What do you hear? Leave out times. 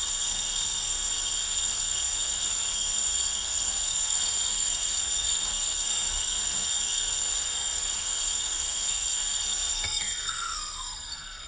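The electric motors of a DJI Phantom quadcopter whine as they are throttled on a test run after salt-water exposure. The pitch rises and falls several times.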